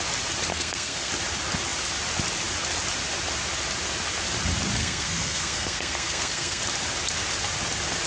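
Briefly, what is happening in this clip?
Steady even outdoor hiss, rain-like.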